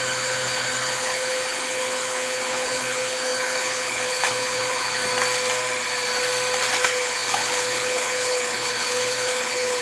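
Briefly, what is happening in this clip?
Upright vacuum cleaner running with a steady motor whine.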